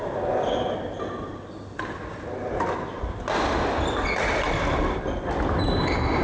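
Badminton rally in an echoing hall: a few sharp racket strikes on the shuttlecock and short squeaks of court shoes on the wooden floor, louder and busier in the second half.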